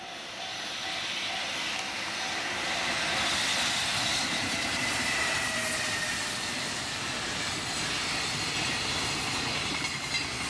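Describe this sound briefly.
Container freight train passing close by at high speed, its wheels clattering and rumbling.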